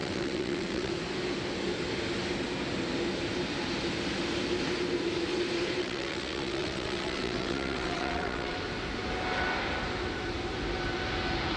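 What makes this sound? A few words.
aircraft engine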